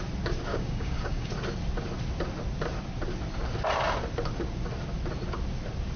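Small clicks and taps of a Kangertech Subtank's metal and glass parts being handled and fitted together by hand, with one brief louder scraping rub about three and a half seconds in, over a low steady hum.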